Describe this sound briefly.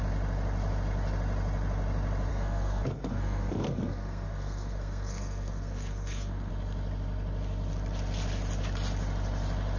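Tractor engine running steadily to drive a hydraulic log splitter, with several sharp cracks and knocks scattered through as wood rounds split and pieces are handled.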